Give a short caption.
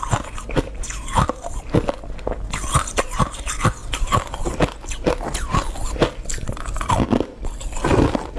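Chunks of hard, opaque white crushed ice being bitten and chewed close to a clip-on microphone: a steady run of loud, crisp crunches.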